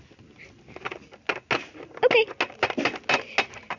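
Handling noise: a quick run of light clicks and taps, starting about one and a half seconds in, with a brief voice sound among them.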